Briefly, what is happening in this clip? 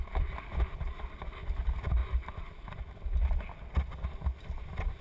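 Mountain bike descending a dirt trail at speed: wind rumbling on the microphone over the noise of the tyres on dirt and the bike rattling.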